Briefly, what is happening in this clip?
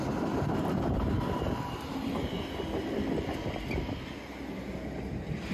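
Demolition machinery working behind the construction sheeting.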